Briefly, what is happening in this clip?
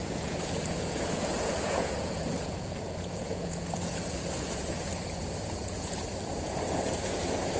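Seaside ambience.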